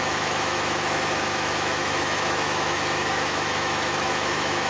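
Steady, even hum of a running engine or motor.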